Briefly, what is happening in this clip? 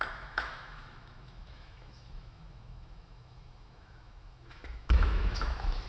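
Table tennis ball play: the plastic ball clicking sharply off the bats and the table, a few single taps early on.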